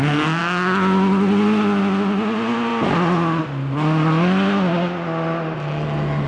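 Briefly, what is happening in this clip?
A Toyota Corolla rally car's engine revving hard through a chicane and pulling away.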